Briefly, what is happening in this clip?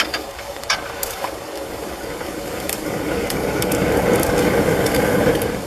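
Dry grass tinder catching fire from a smouldering ember in a metal drum.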